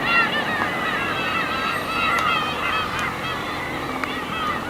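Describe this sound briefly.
A large flock of birds calling continuously, many short calls overlapping and rising and falling in pitch.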